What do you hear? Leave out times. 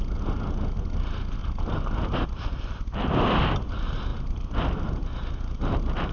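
Kona mountain bike ridden over a dirt trail, heard through a helmet camera.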